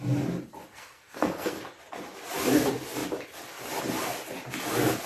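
Cardboard box and the tripod's fabric carrying case rubbing and scraping as the case is slid out of the box, in irregular bouts with several louder swells.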